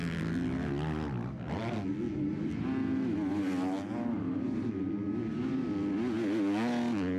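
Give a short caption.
Motocross bike engines revving hard, repeatedly rising and falling in pitch as the riders accelerate, shift and back off around the track, with more than one bike heard at once at times.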